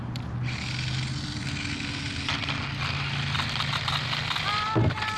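Small electric motor of a remote-control toy dirt bike whirring, its hard plastic wheels rattling and clicking over a concrete path, starting about half a second in. A single thump comes about four and a half seconds in.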